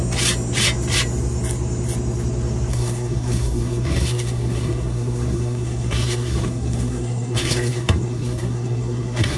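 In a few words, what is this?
rolling paper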